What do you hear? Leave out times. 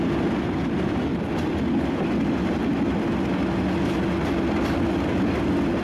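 Class 37 diesel locomotive's English Electric V12 engine running steadily under power, heard from an open carriage window close behind it, with rushing air and the wheels clicking over the rails.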